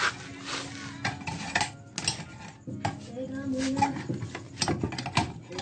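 A thin steel screwdriver scrapes, taps and clinks against the metal end cap of an exhaust muffler in a quick, irregular series of metallic clicks and scrapes.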